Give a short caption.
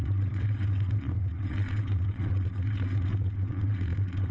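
Loud, steady low rumble of wind and road vibration picked up by a seat-mounted GoPro Hero 2 on a moving bicycle.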